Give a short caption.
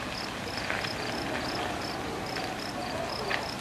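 Crickets chirping steadily in a fast, even high-pitched rhythm over the crackle and sharp pops of a large fire burning old lumber and trees.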